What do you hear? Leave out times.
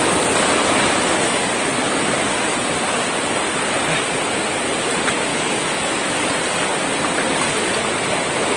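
Waterfall's falling water rushing as a steady, loud roar of noise.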